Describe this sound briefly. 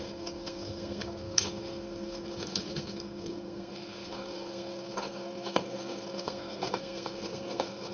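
Wooden spatula scraping and knocking in a non-stick frying pan while thick cooked semolina dough is worked together with mashed potato.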